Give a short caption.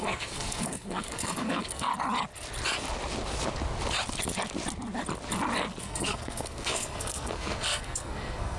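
Small dog romping and rooting in snow: irregular crunching of paws and body pushing through the snow, mixed with the dog's snuffling and short vocal noises.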